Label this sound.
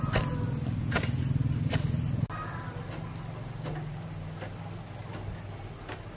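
hoe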